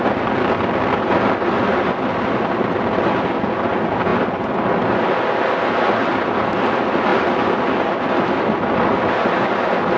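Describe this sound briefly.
Steady, loud rush of airflow over a hang glider in flight, buffeting the microphone of the camera mounted on the glider.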